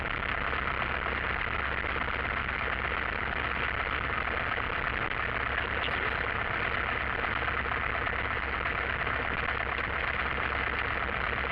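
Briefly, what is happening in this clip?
Light aircraft's single piston engine idling, heard from inside the cockpit, as the plane taxis after landing.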